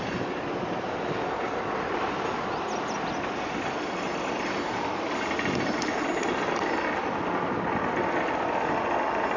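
Freight train with diesel locomotives rolling across a steel bridge: a steady rumble of engines and rail cars, with a few short sharp metallic clicks about five and a half to six and a half seconds in.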